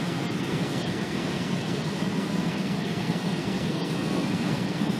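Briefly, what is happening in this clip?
Long freight train of four-axle Eanos open wagons rolling steadily past, a continuous low rumble of steel wheels on the rails.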